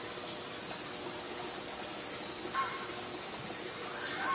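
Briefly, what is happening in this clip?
A steady, high-pitched insect chorus runs throughout. Over it come intermittent high squealing cries from a baby monkey.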